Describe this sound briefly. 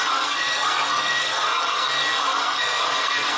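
Handheld hair dryer running steadily, a loud rush of air with a thin steady whine over it, as it is worked over damp hair.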